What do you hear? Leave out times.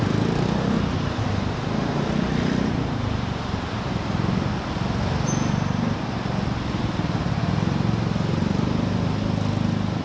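Vespa GTS 250 scooter's single-cylinder four-stroke engine running under way, its pitch rising and falling with the throttle, over a steady rush of road and wind noise.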